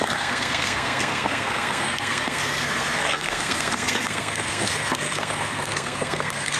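A pirate-ship float towed on a trailer, heard from on board: a steady low vehicle hum under constant irregular knocks and rattles from the rig as it moves.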